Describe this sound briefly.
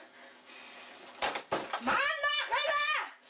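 A boy shouting shrilly and unintelligibly in German at his computer, in two bursts.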